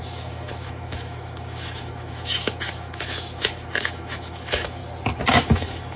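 A paper gift package being handled and opened by hand: scattered crinkles and clicks starting about two and a half seconds in, with the loudest knock about five and a half seconds in.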